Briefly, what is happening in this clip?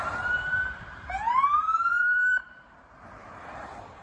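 Sirens of several passing police cruisers, sounding in short bursts one after another.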